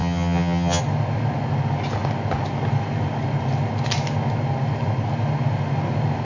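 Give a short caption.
Steady low mechanical hum of a kitchen appliance or fan.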